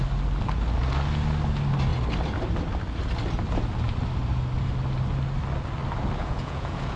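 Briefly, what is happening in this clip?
Car engine running with a steady low hum.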